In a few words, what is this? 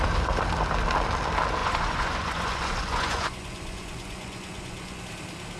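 truck engine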